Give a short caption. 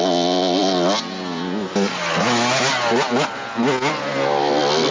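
Dirt bike engines revving, the pitch climbing and falling again and again as the riders accelerate and shift.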